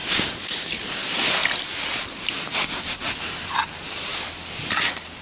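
Close handling noise from an angler unhooking a small fish and picking up a short ice-fishing rod: clothing rustling and scraping, with several sharp clicks, the loudest under a second in.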